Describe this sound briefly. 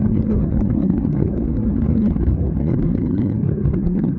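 Inside the cabin of a Boeing 737-800 landing.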